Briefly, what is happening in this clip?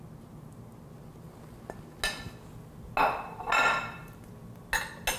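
Ceramic plate set down on a countertop with a fork clinking on it: several sharp clinks with short ringing.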